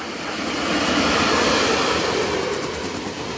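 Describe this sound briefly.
Freight train of open wagons passing at speed.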